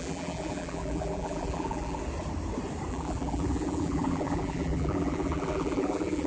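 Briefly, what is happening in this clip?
Military helicopter hovering close by: a loud, steady rotor and engine noise.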